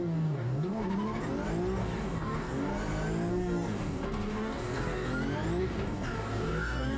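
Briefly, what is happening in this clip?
Toyota JZ-series straight-six in a Nissan S13 drift car, heard from inside the cabin.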